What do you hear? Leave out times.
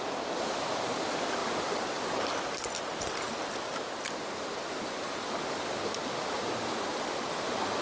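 Shallow mountain stream flowing steadily, an even rush of water. A few sharp clicks are scattered through it.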